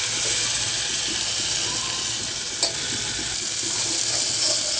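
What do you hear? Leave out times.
Chopped vegetables, spices and Maggi noodles frying and sizzling in an aluminium pot as they are stirred, with a few sharp clinks of a metal spoon against the pot.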